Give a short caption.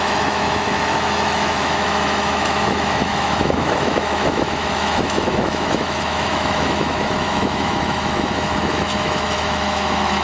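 Diesel engines of two crawler dozers, an Allis-Chalmers HD11 and a Cat D6, running steadily at low speed.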